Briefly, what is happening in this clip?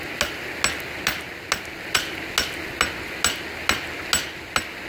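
Back of a hatchet head hammering a sharpened wooden stake into the ground.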